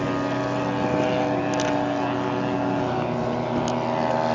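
Model airplane engine running steadily, its pitch dropping slightly about three seconds in.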